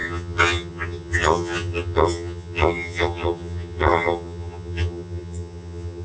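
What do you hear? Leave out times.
A metal fork clicking and tapping on a porcelain plate as it cuts through soft cake, with soft chewing, over a steady low hum.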